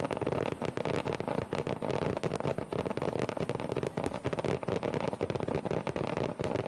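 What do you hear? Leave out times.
Aerial fireworks in a rapid-fire barrage.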